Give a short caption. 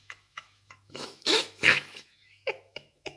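A man laughing in short breathy bursts.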